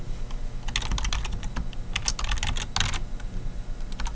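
Computer keyboard typing: a run of quick, irregular keystrokes starting about a second in and stopping shortly before the end, as a user name and password are entered.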